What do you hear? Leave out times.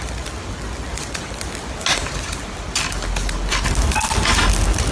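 Garden hoe chopping and scraping into soil.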